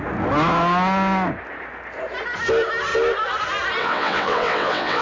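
Pigs calling: one long drawn-out call that rises and falls about half a second in, then a run of short, broken squeals and grunts.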